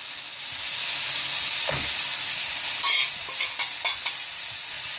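Onion, tomato and cashews sizzling steadily in oil in a frying pan as whole quails are added. There are a few short knocks and scrapes in the pan about two, three and four seconds in; the one at three seconds is the loudest.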